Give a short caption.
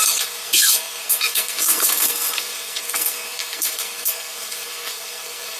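Metal hand truck being moved and set beside a full-size R2-D2 replica on a tile floor.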